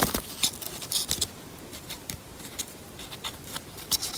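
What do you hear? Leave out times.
Origami paper rustling and crackling as fingers fold and crease it: a faint string of short crinkles and clicks.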